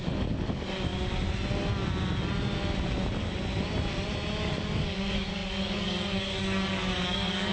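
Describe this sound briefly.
DJI Phantom quadcopter's electric motors and propellers buzzing in flight, heard close up from the camera on the drone.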